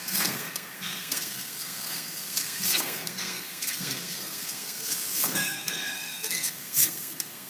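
500 W fiber laser cutting machine cutting 1 mm mild steel sheet: a steady hiss from the cutting head, broken about once a second by short, sharp blasts of hiss as the beam cuts and pierces.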